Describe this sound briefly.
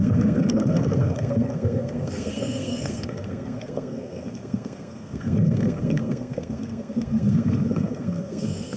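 Scuba diver breathing through a regulator underwater.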